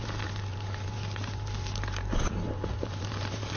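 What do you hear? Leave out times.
Oiled hands squeezing and crumbling loose, powdery gym chalk in a bowl: soft, irregular crunching and rustling, with a few sharper crunches.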